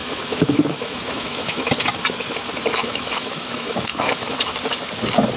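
Close-miked crunchy chewing of broccoli and breaded fried food, with irregular wet crackles and crunches throughout.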